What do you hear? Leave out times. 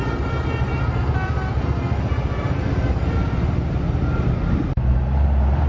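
Heavy diesel trucks, a cement mixer truck among them, running close by as they pass.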